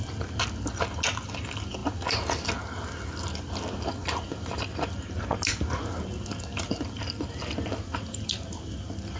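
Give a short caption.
Close-miked eating of a whole roast chicken: irregular wet chewing, the crackle of crisp skin and meat being torn and bitten, over a steady low hum.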